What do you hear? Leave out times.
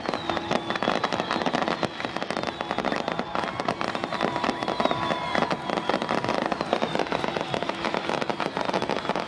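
A fireworks barrage, dense crackling and bursting in rapid succession.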